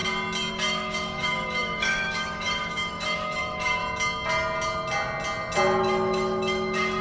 Sofia Center, Sofia, Bulgaria - Bells, Alexander Nevsky Cathedral
25 June 2016